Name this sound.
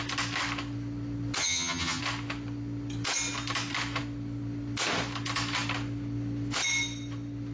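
airsoft rifle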